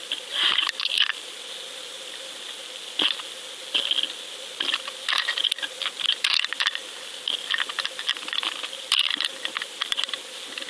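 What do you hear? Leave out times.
Underwater noise heard through a waterproof camera housing on a fishing rig: irregular sharp clicks, knocks and crackles as the rig swings and bumps on its line.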